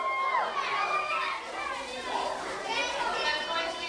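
Several children's voices talking and calling out over one another, loud and overlapping.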